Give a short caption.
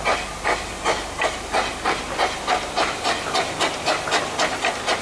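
15-inch-gauge miniature steam locomotive pulling away.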